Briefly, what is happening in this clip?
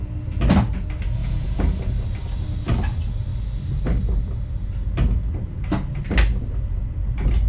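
Train driver's cab in motion.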